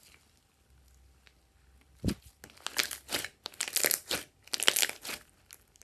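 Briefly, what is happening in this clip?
Sticky glossy slime being stretched, pressed and poked by hand, giving wet squishing and irregular sharp crackling pops as air pockets burst.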